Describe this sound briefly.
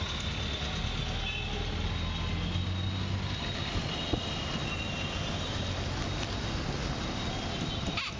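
Auto-rickshaw engine running in dense city traffic, with vehicle horns beeping on and off.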